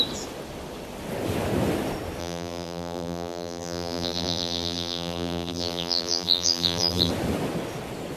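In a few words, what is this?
bird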